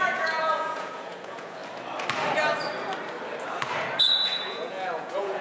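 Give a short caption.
Sounds of a basketball game on a hardwood gym floor: a ball bouncing, brief sneaker squeaks, and players and spectators calling out.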